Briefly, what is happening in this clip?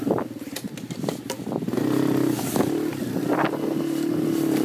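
Quad (ATV) engine running under load while riding over rough snowy ground, its pitch rising and falling repeatedly as the throttle is worked.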